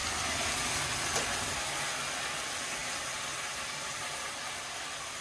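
Thin slices of beef tongue sizzling in a frying pan on a gas flame that the cook wonders may be too high: a steady hiss that eases slightly toward the end.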